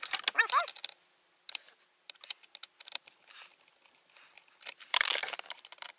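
Scattered clicks and rustling as a screwdriver and hand work at the blower motor's mounting screw under the dashboard, plastic parts creaking. There is a louder scraping rustle about four and a half seconds in.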